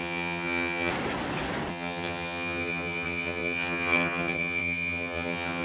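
Freight train of grain hopper cars rolling along the rails with a steady rumble of wheels. Between about two and a half and five and a half seconds in, a single high, steady wheel squeal rings out.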